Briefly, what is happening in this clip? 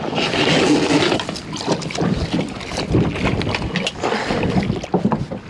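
Wind gusting on the microphone with water splashing, as a hooked speckled trout thrashes at the surface beside a boat's hull.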